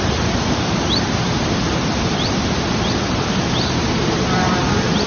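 Steady, even outdoor hiss by a pebbly streamside, with several faint, short, high chirps scattered through it.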